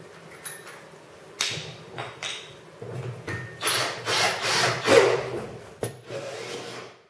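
Cordless drill driving a 2-inch hole saw through the wall of a plastic 55-gallon drum: a few knocks, then a rasping cut that is loudest about four and a half seconds in, and the drill running more steadily near the end.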